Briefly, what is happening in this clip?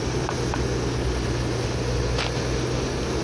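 Steady rush of a small gas-canister camping stove burning under a frying pan.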